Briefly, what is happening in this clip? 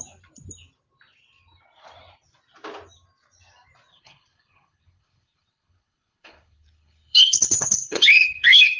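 Chestnut-capped thrush (anis kembang) singing in short bursts of quick whistled notes, many sliding down in pitch.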